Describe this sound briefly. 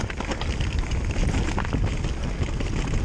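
Specialized Turbo Levo electric mountain bike descending rocky singletrack: tyres rolling over rock and dry leaves, with frequent short knocks and rattles from the bike over bumps, and wind on the microphone.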